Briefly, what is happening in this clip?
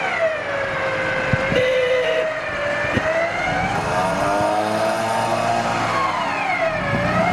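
Mitsubishi Pajero Sport engine revving hard under load as the SUV works through deep snow, its pitch rising and falling in slow waves.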